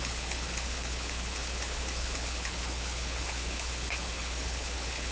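Steady light ticking, about four ticks a second, over a low electrical hum, with one sharper click about three and a half seconds in.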